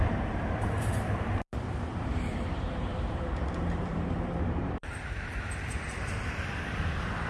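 Steady outdoor street noise with a low traffic rumble. It drops out abruptly for an instant about one and a half seconds in and dips again about four and a half seconds in.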